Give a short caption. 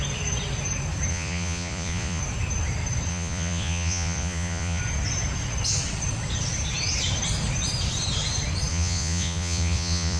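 Outdoor forest ambience.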